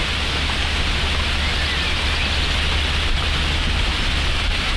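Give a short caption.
Steady hiss of rain on an outdoor nest-camera microphone.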